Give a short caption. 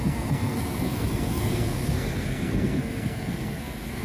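NI Railways Class 4000 diesel multiple unit running into the platform and slowing to a stop.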